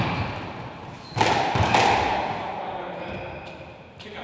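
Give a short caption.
Squash rally.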